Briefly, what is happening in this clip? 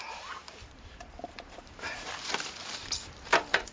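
Steel floor jack being handled and shifted in its cardboard box: a handful of sharp metallic knocks and clinks, scattered irregularly, some ringing briefly.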